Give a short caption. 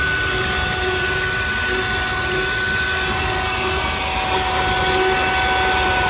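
Philips electric hand mixer running at a steady pitch, its beaters whisking eggs to a froth in a stainless steel bowl.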